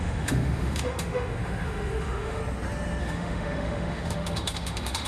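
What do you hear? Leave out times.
Refuelling at a gas pump: a steady low hum with a few sharp clicks from the fuel nozzle.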